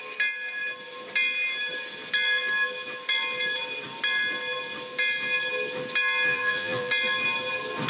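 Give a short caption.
Pere Marquette 1225, a 2-8-4 Berkshire steam locomotive, working with steam hissing in swells.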